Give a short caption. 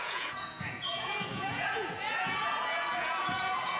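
Basketball bouncing on a hardwood gym floor, with sneakers squeaking and voices calling out, echoing in a large sports hall.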